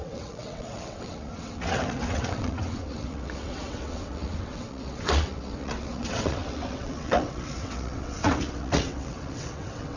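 Wooden rolling pin rolling roti dough thin on a floured slab: repeated rubbing strokes, with a few sharp knocks in the second half.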